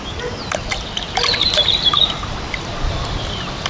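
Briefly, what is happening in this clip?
Fish slurping and splashing at the water's surface as they take floating bread: faint, irregular small pops, smacks and splashes.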